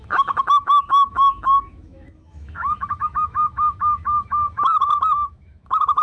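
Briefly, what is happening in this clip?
Zebra dove (perkutut) singing: about a dozen phrases of quick, rippling coos at a steady pitch, separated by short pauses.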